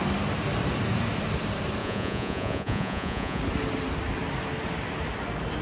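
City street traffic with a yellow school bus driving past, a steady rumble of engines and tyres. The sound changes abruptly about three seconds in, at a cut between clips.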